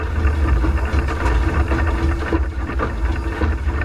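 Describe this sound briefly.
Steady rumble and clatter inside the cab of a Peckett & Sons industrial steam locomotive running under way.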